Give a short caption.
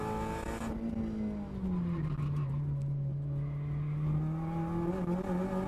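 Honda Civic Type R FN2's 2.0-litre four-cylinder engine heard from inside the cabin at racing speed.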